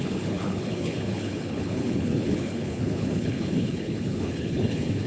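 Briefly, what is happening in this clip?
A freight train passing close by on the next track.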